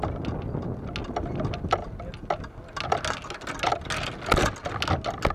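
Golf cart driving along with a steady low rumble, and the golf clubs rattling and clinking in the bag against the microphone. There is a loud knock about four and a half seconds in, as if from a bump.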